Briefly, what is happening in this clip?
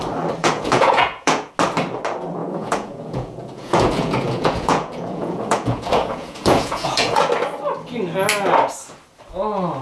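Foosball game in play: quick, irregular clicks and knocks of the ball being struck by the table's players and of the metal rods being slammed and spun.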